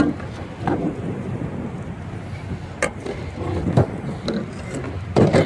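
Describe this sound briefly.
Scattered knocks and bumps on a wooden boat, half a dozen or so sharp ones spread through.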